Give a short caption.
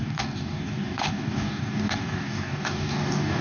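A metal spoon stirring thick, wet pakora batter in a bowl: a soft squelching, with four sharp clicks as the spoon knocks against the bowl.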